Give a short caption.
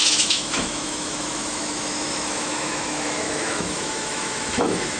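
Automatic pallet change on a GF AgieCharmilles HPM 1000U milling machine: a steady machine hum with several bursts of hissing and a few sharp clunks as the pallet is moved and clamped.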